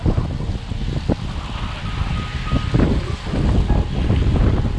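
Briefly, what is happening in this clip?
Wind buffeting the microphone of a camera on a moving road bike: a dense low rumble that swells and eases as the bike rolls along.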